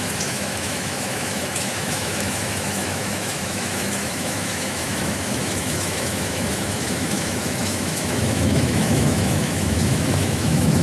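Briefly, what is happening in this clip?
Heavy rain pouring steadily, a torrential downpour of about 50 litres per square metre.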